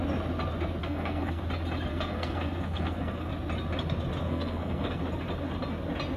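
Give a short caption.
Caterpillar 321D tracked excavator travelling over concrete: its diesel engine runs steadily under the clatter and clicking of the steel track links.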